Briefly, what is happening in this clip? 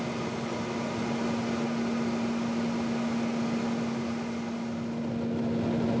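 Aircraft engine drone heard in flight.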